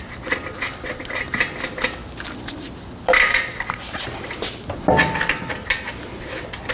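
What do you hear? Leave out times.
Lug nuts being started by hand on the wheel studs of a 2016 Ram 1500's aluminum wheel.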